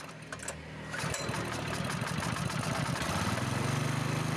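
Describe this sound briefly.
Mollar GX200 6.5 hp single-cylinder four-stroke engine, fed LPG through a homemade gas carburettor while its gas and air setting is being adjusted.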